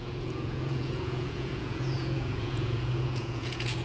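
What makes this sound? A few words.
ambient noise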